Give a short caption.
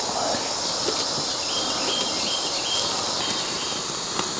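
Steady chorus of insects.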